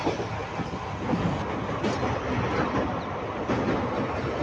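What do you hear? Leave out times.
Maharashtra Express passenger train running, heard at the coach window: a steady rumble and rush of wheels on the track, with scattered clicks as the wheels cross rail joints.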